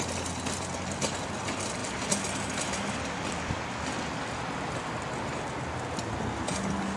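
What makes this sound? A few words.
wagon wheels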